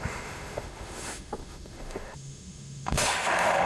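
Seneca Dragon Claw .50 caliber big-bore PCP air rifle fired once on high power about three seconds in: a sharp crack followed by a rush of sound that fades over a second or so. Before the shot there are a few light handling clicks as the rifle is loaded.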